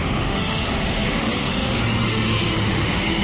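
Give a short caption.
Steady, loud rumble and rush of a moving vehicle, with a faint high whine that slowly falls in pitch.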